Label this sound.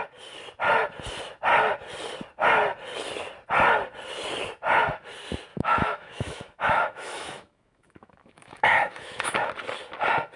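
panting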